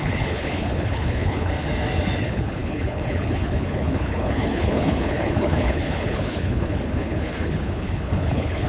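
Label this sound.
freight train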